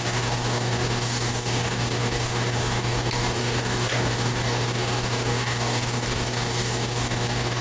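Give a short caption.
Soldering iron melting rosin-core solder into a flux-coated twisted wire splice, with a faint on-and-off sizzle of the flux, over a steady low hum.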